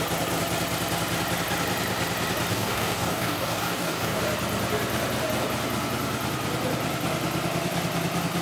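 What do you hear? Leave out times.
Honda VFR800 VTEC's V4 engine idling steadily.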